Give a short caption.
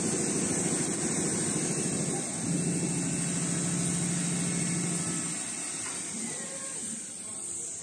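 Richpeace two-head perforation sewing machine running with a steady mechanical hum and hiss.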